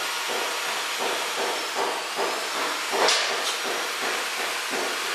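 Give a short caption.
A steady rushing hiss, with scattered light clicks and knocks.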